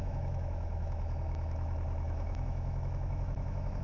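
Light aircraft's piston engine running steadily at low power, heard from inside the cockpit as a constant low drone while the aircraft rolls on the ground.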